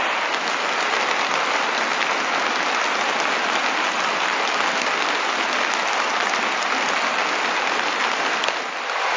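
Light rain falling, a steady patter with scattered individual drops ticking. It dips briefly about eight and a half seconds in, then carries on.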